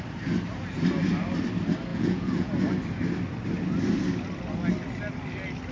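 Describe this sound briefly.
Wind rumbling on the microphone.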